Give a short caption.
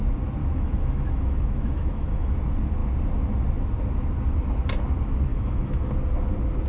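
Steady low rumble of the Keisei Skyliner limited express running on the line, heard inside the passenger cabin.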